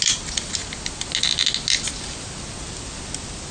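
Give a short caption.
Hands handling a plastic action figure and its packaging: a few short bursts of light plastic clicks and crinkling.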